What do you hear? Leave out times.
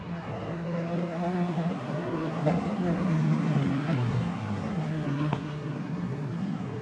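Several endurance-racing prototypes passing one after another, their engines' notes falling in pitch as each goes by and downshifts.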